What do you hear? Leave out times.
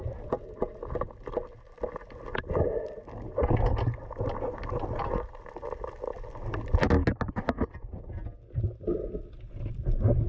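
Muffled underwater noise picked up by a camera in its waterproof housing: irregular water rushing and gurgling, with a few sharp knocks and thumps of handling.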